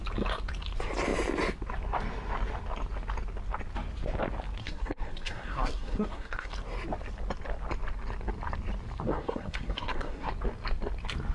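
A person bites into and chews a large blood sausage with a soft filling, close to a clip-on microphone, making an irregular run of short wet mouth clicks.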